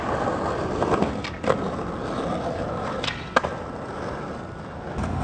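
Skateboard landing with a sharp smack on concrete just after it starts, then its wheels rolling across pavement, with a few sharp clacks of the board along the way.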